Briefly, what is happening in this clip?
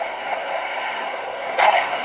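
John Deere combine running steadily as it creeps forward, a constant drone with a steady hum.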